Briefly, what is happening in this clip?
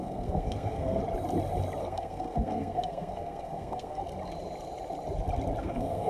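Muffled underwater sound: a steady watery rush that swells unevenly, with gurgling from scuba divers' exhaled bubbles.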